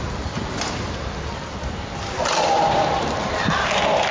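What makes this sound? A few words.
badminton shuttlecock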